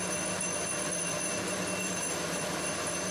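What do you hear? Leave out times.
A steady low rumbling hum with an even noisy wash over it and a few faint, thin high tones. It holds level throughout, with no distinct knocks or clinks.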